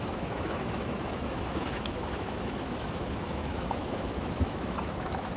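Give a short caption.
Shallow rocky stream rushing over stones.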